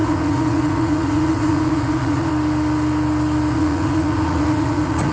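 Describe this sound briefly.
Gradall telescoping-boom excavator running steadily while it digs, a constant mechanical drone over a low engine rumble. The pitch sags slightly a few times as the hydraulics take load moving the boom and bucket.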